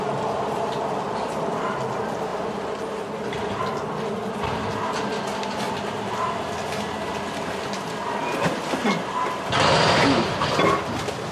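Front-loader garbage truck's engine and hydraulics running steadily as its forks raise a dumpster over the cab. About nine and a half seconds in, a loud crash as the dumpster is tipped and its load falls into the hopper, followed by a couple of metal clanks.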